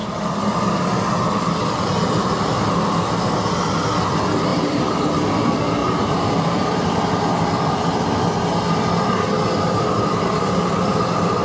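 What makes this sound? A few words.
torch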